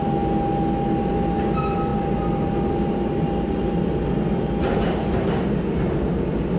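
Interior ride noise of a SuperVia Série 2000 electric multiple unit car running on the track: a steady low rumble of the wheels and running gear with a steady whine over it. A few brief high squealing tones come in the middle, and near the end several tones step down in pitch.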